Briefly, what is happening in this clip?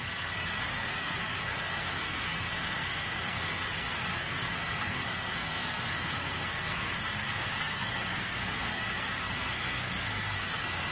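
Steady hiss with a thin, constant high-pitched whine running under it, unchanging throughout, with no distinct events.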